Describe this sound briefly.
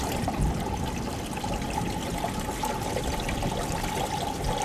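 Steady trickling and splashing of water running down the small rocky stream and waterfall of a large vivarium.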